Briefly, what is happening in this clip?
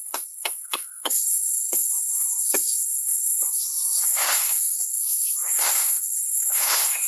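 Digging in soil with a wooden pole and by hand.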